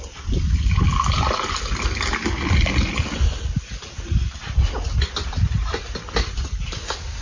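Tea poured in a thin stream from a teapot held high into small tea glasses: a splashing trickle, strongest in the first half, over a steady low rumble.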